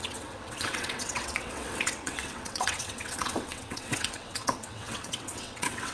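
A hand squishing lamb chops through a thick yogurt-and-spice marinade in a stainless steel bowl, working the spices into the meat. Faint, irregular wet squelches and small clicks.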